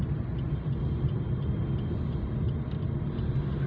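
Steady low rumble of a Suzuki car's engine and tyres on the road, heard inside the cabin while driving at a steady speed.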